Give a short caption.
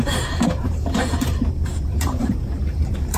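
Irregular light knocks and clicks.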